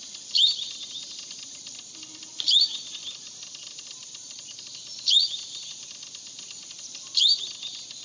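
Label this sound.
parakeet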